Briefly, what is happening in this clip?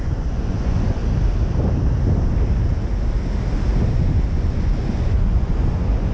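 Strong wind buffeting the microphone over the rushing noise of heavy breaking surf, steady throughout, with a faint steady high whine above it.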